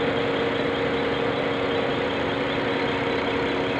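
Common-rail diesel injector test bench running steadily, its motor-driven high-pressure pump humming at a constant pitch while the Bosch injector fires under test with a light, rapid ticking. The bench is measuring the injector's back leakage after its control valve seat was reground.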